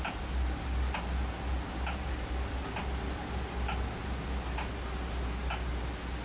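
A clock ticking steadily, one tick a little under every second, over a low steady hum.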